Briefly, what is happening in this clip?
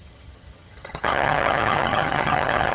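Dense, rapid clattering of many small metal balls colliding in a mechanical gas model.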